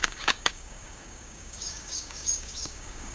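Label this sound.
bird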